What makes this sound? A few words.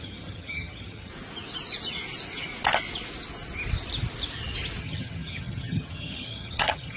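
clicks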